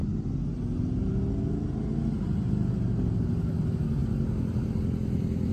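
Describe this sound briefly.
Several sport motorcycle engines running at walking pace, held near idle with small throttle changes.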